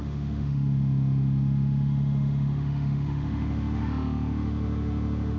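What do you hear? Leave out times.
A 2022 Toyota Tundra's twin-turbo V6 running just after its first start through a new Carven cat-back exhaust with a straight-through muffler.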